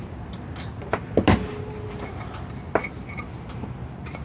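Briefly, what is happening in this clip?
Small metal clicks, taps and scraping as a space heater's small fan motor is handled and taken apart with hand tools.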